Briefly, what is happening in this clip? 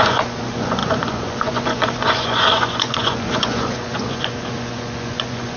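Irregular metal clicks, knocks and scrapes of hand-tightened clamp hardware on a tool-grinding fixture.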